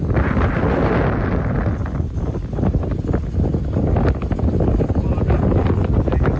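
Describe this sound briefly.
Wind buffeting the microphone on the open deck of a moving water taxi, a loud, gusting rumble over the boat's running noise.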